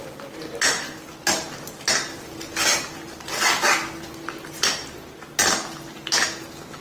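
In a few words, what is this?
spoon stirring pan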